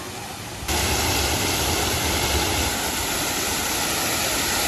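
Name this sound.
river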